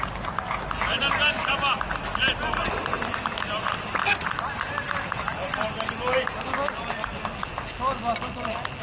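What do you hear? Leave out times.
Indistinct outdoor chatter of voices around a cricket field, with many irregular sharp clicks and taps. A faint steady high tone comes and goes in the background.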